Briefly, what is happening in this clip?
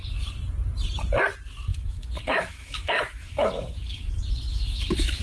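An English bulldog puppy barking: about nine short barks at irregular intervals.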